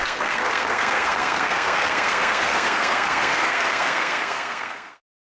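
Applause, a dense even clapping that holds steady and then fades out about four and a half seconds in.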